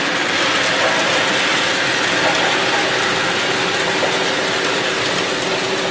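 O-scale model freight train rolling on three-rail track: a steady clatter and whir of wheels and gear-driven motors. A faint steady hum joins about two and a half seconds in.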